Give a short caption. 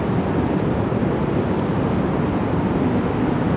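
Steady low rushing noise of wind on the microphone.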